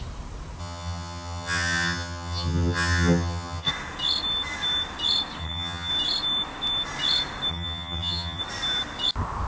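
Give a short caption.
Crows cawing, two short calls over low street rumble.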